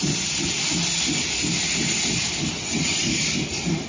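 Steam locomotive 35 1097-1, a DR class 35.10, chuffing as it approaches at speed, with a rhythmic beat of about five strokes a second over a steady steam hiss.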